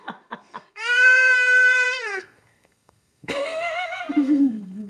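A toddler's loud, high-pitched squeal held steady for over a second, then after a pause a wavering, warbling whine that slides down in pitch.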